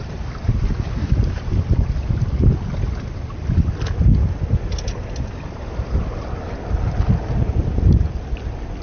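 Wind buffeting the microphone in irregular gusts, a low rumbling that swells and drops, strongest twice: about halfway through and near the end.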